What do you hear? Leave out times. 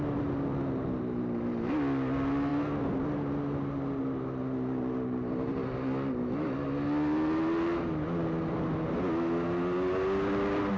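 A freshly rebuilt Yamaha RD350's two-stroke parallel-twin engine running under way, loud and steady, its pitch rising and falling several times as the throttle is opened and closed.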